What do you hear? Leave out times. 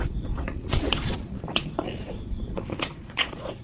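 Close-up eating sounds: a person biting into and chewing a crispy-coated chicken drumstick in spicy gravy.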